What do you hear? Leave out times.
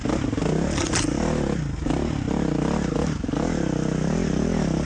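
Husqvarna FE350's four-stroke single-cylinder engine running hard, revs rising and falling as the enduro bike is ridden over rough ground, with repeated sharp clatters and scrapes throughout.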